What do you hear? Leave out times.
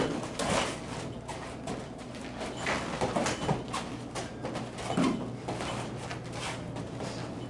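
Light-contact kung fu sparring between two people: irregular quick slaps and taps of strikes and blocks, with footwork scuffing on the foam mats and brief squeaks.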